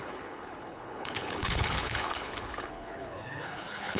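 Aerial fireworks shells bursting: a cluster of sharp, rapid bangs about one and a half seconds in, then a quieter fading tail, and another loud burst near the end.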